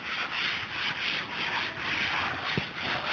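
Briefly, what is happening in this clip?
Chalkboard eraser rubbing across a chalkboard in quick repeated back-and-forth strokes, a soft scratchy wiping sound.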